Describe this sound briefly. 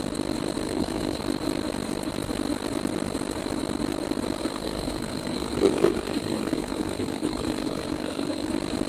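Steady mechanical whirring drone from an indoor cycling setup under a rider pedalling.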